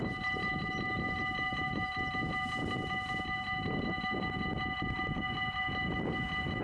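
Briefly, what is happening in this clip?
Level-crossing bells ringing steadily.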